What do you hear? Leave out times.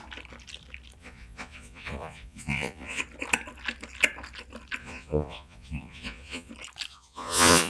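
Close-miked eating of naengmyeon cold noodles: steady wet chewing and mouth clicks.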